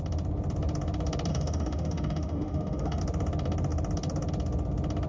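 LG refrigerator's mechanical-compartment fan rattling as it catches on an obstruction: a loud, fast, even rattle over a steady hum, starting suddenly.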